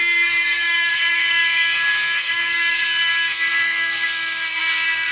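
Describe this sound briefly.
Dremel rotary tool with a cut-off wheel grinding a notch into a metal motor shaft: a steady motor whine under a harsh scraping grind.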